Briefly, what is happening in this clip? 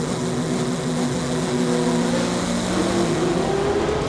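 Onboard sound of a Toyota TS040 Hybrid Le Mans prototype's V8 engine running at speed, with wind and road noise.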